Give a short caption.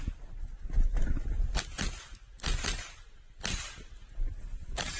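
Grand Power Stribog 9 mm pistol-caliber carbine firing about eleven shots through an IPSC stage, irregularly spaced with several quick pairs.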